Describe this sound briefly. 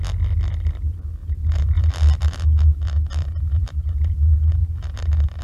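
Low steady rumble of a car driving, heard from a dashcam inside the car.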